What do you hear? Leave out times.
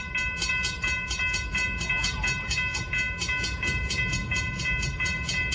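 Grade-crossing warning bell ringing steadily in rapid, even strikes, over the low rumble of a slow freight train's boxcars rolling toward the crossing.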